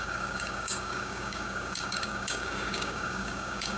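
Small, irregular clicks of a screwdriver turning the M3 corner screws of a piezo sensor module, each given a light half turn to even out the preload, over a faint steady hum.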